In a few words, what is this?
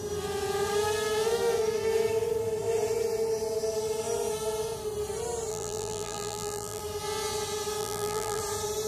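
quadcopter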